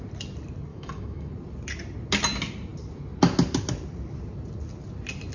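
Eggs being cracked against the rim of a bowl: sharp taps of shell on the bowl, in two loud clusters about two and a half and three and a half seconds in, with fainter ticks of shell being pulled apart between.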